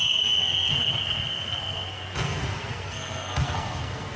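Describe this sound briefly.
Volleyball being struck and bouncing on an indoor court, a few sharp smacks that echo in the hall.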